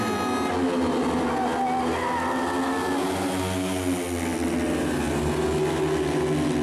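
Four 500 cc single-cylinder speedway motorcycles racing. The engines are held at steady high revs, then about half a second in they rise and fall in pitch as the bikes pull away from the start and race into the turn.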